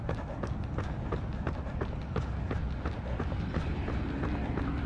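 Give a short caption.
Running footsteps of Nike Vaporfly Next% 2 carbon-plated racing shoes on asphalt, a quick steady patter over a low rumble of movement and air noise.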